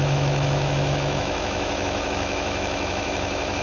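Homemade JL-94 motor-generator with a magnet rotor over acrylic-framed copper coils, running steadily while it charges a 12 V battery: a continuous machine hum with a high steady whine. A strong low hum in it stops about one and a half seconds in, and the sound gets a little quieter.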